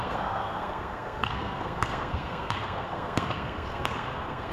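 Basketball being dribbled on a gym floor: sharp bounces at an even pace, about one every two-thirds of a second, starting about one and a half seconds in, over steady background noise.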